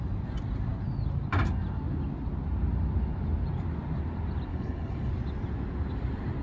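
Aerial ladder fire truck's engine running with a steady low drone, and a single sharp knock about one and a half seconds in.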